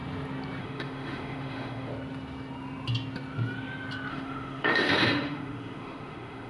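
Steel kitchenware being handled on a table: a small steel plate scraping and clattering once, briefly and loudly, about five seconds in, with a few faint clinks before it. A steady low hum runs underneath.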